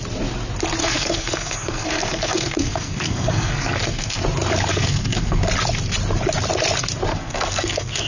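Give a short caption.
Hands stirring and squeezing wet cement slurry in a plastic tub, making dense, irregular wet splashes.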